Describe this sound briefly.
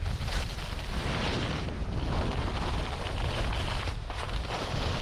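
Wind buffeting the camera's microphone with a heavy low rumble while skiing downhill, over the hiss and scrape of skis carving across packed, chopped-up snow, swelling and fading with each turn.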